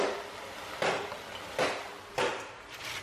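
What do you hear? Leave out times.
Spinach sizzling in a hot frying pan while it is stirred with a wooden spatula.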